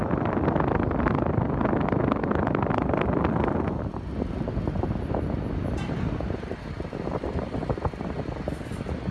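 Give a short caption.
Toshiba mini-split's outdoor condenser fan running, its discharge air blowing on the microphone as a loud rush of wind noise.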